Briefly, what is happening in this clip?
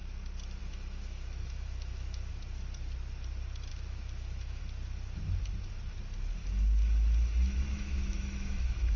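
Car moving slowly, heard from a camera mounted on the outside of the body beside the front wheel.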